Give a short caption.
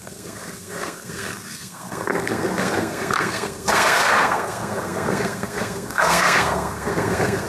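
Hands pushing and pressing loose crushed gym chalk powder into a heap, a dry rubbing crunch.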